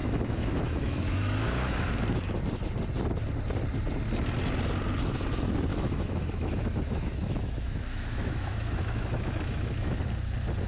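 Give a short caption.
BMW R 1200 GS boxer-twin engine running steadily as the motorcycle climbs a dirt track, a continuous drone.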